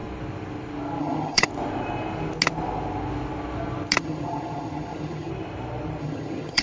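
Computer mouse button clicking four times at uneven intervals, each a sharp click, some with a quick second click just after, over a low, steady background hum.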